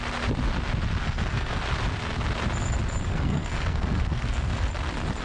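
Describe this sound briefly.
Strong wind buffeting the microphone.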